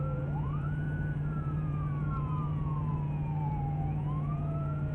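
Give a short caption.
Emergency vehicle's siren wailing, heard from inside the cab while driving.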